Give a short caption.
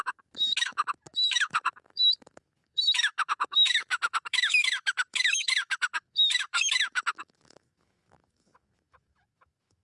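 Grey francolin calling.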